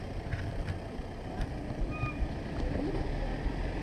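Steady rumble of wind on the bicycle camera's microphone mixed with traffic and tyres on a wet street, with a few faint clicks.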